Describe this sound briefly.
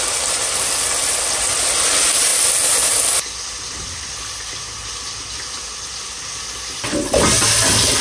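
Food frying in a pot with a steady low sizzle and scattered light knocks of a spoon stirring.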